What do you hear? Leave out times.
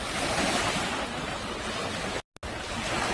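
Small waves washing up and draining back over a sandy beach.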